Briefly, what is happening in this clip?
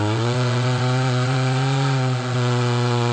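Ported Homelite Super XL Auto two-stroke chainsaw cutting through a large log round. The engine runs continuously, its pitch sagging briefly several times as the chain bites under load.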